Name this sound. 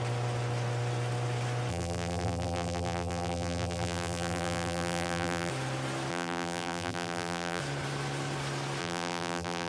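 motorboat engine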